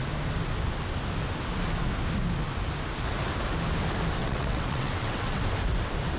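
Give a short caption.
Wind buffeting the microphone over the wash of waves and boat wake.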